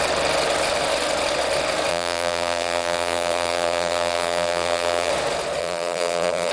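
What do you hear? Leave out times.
Necchi Lydia 544 electric sewing machine running at a steady speed, stitching a zigzag-type decorative stitch through fabric.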